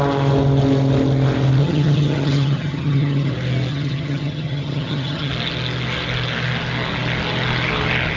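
Engines and propellers of three Pitts aerobatic biplanes on a formation takeoff, the pitch dropping as they pass and the sound fading somewhat as they lift off and pull away.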